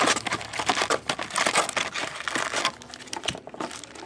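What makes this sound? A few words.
foil wrapper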